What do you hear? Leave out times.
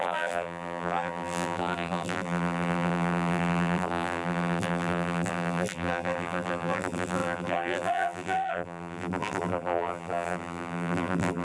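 Crew compartment of an M109A6 Paladin self-propelled howitzer: a steady mechanical hum from the running vehicle, with scattered metal clanks and knocks, and voices over it.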